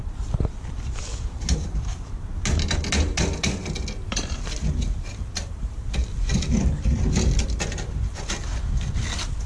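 Irregular clatter of clicks and knocks as hands work a catch under a caravan's chassis, thickest about two and a half to four and a half seconds in, over a low rumble.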